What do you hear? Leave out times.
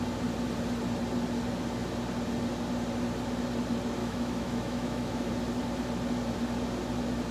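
Steady mechanical hum with one constant low tone over an even hiss, unchanging throughout.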